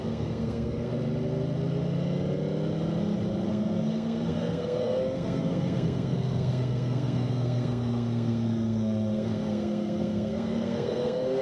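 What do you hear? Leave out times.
A motorcycle engine heard from on board, its revs rising and falling through a run of bends. Long slow falls as it slows for the corners alternate with short rising pulls, three of which end in a sudden break.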